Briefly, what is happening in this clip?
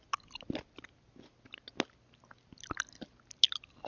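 Fresh sweet cherries bitten and chewed close to a microphone.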